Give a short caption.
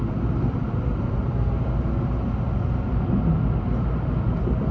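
Tokaido Shinkansen Nozomi heard from inside the passenger car at speed: a steady low rumble of running noise, with faint whining tones coming and going.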